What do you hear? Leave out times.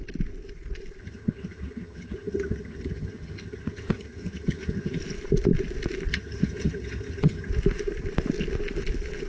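Underwater sound during a spearfishing dive: muffled water noise with a steady low hum and many scattered clicks and knocks.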